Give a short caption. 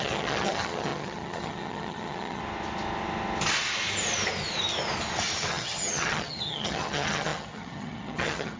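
Tram: a steady electrical hum with several loud hissing bursts of released air.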